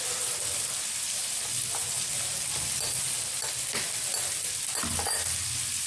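Metal spoon stirring soy sauce and water in a small ceramic bowl, with a run of sharp clinks against the bowl in the second half. Underneath is a steady sizzle of tofu frying in oil.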